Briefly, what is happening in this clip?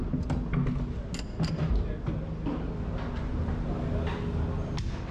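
Oreca LMP2 race car's engine running at a steady idle.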